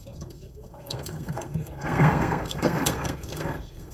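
Thread seal tape being wound onto a brass air-hose fitting by hand, with small metallic clicks of the fittings and a dry rustling stretch, lasting a little over a second, starting about two seconds in.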